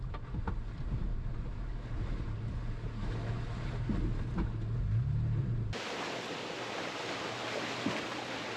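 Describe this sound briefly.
Off-road SUV engines running low as the vehicles wade up a shallow creek, over a steady rush and splash of flowing water.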